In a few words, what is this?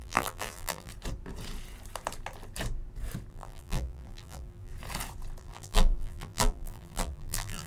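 slime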